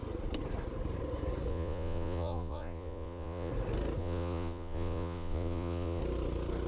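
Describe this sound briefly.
A mini bike's small engine running under way, its note stepping up and down as the throttle is worked.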